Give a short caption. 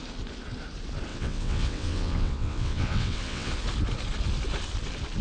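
Wind buffeting the microphone over the rumble of mountain bike tyres on a wet dirt trail during a fast descent, with scattered knocks and rattles from the bike.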